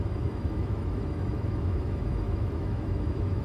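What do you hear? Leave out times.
Steady cockpit noise of a Boeing 737-800 on final approach, with the landing gear down and flaps at 30: a low, even rush of airflow and engine noise with a few faint steady tones above it.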